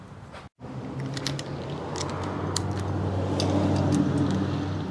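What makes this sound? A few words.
ratchet wrench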